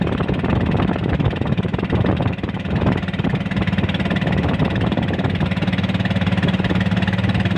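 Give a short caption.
Small wooden fishing boat's engine running steadily under way, a constant low drone with a rough, rattly edge.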